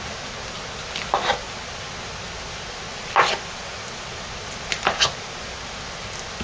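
A handful of sharp taps and knocks from a spoon working soap against the mold and crock, in four short clusters, the loudest about three seconds in.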